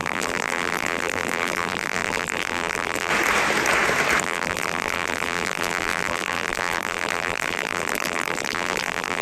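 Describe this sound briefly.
Audience applauding steadily, many hands clapping at once in an even, unbroken wash.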